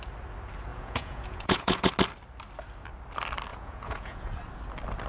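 Paintball marker firing a quick burst of four sharp shots about two seconds in, followed by a few fainter pops.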